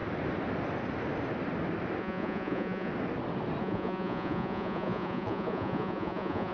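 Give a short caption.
Steady, loud rushing roar of steam and volcanic gas venting from Mount Bromo's active crater.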